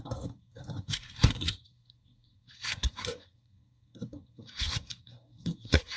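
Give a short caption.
Metal tools scraping, crunching and clicking in short bursts against rusty metal: a steel pick and needle-nose pliers working at broken bulb bases stuck in the sockets of an old electric railroad lantern.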